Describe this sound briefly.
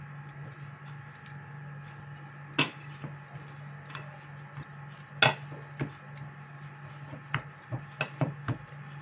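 Multigrain bread dough being kneaded by hand in a glass baking dish, with scattered sharp clinks of bangles striking each other and the glass as the hand works.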